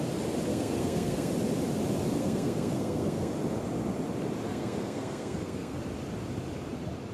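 Ocean surf breaking and washing up the beach, a steady rushing that swells a little about one and a half seconds in and then eases off.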